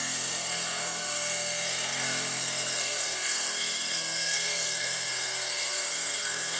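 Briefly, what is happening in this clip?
Electric circular saw on a homemade swing-blade sawmill, running steadily as it rips through a coconut palm log.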